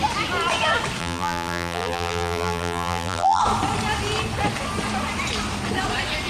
Montreal: Westmount municipal pool - Westmount municipal pool
equipment used: Marantz
Kids playing at Westmound municipal pool
QC, Canada, 27 June 2009